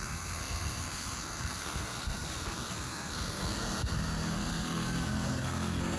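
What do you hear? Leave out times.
Street traffic noise.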